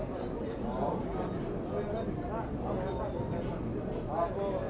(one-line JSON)
{"title": "Kalenic Market, Belgrade, Serbia - kalenic pijaca", "date": "2013-08-30 18:03:00", "description": "'after sales gatherings': chit-chats around chess and jelen", "latitude": "44.80", "longitude": "20.48", "altitude": "141", "timezone": "Europe/Belgrade"}